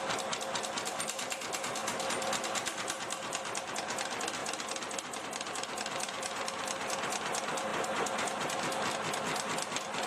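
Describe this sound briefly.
Erco forming and flanging machine running, its ram hammering rapidly on 14-gauge sheet metal as it turns up a flange on the first pass, over a steady motor hum.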